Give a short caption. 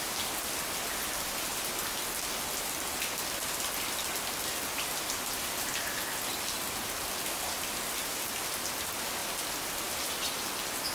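Steady rain falling on roofs, plants and paving, with drops and runoff falling into a garden fish pond.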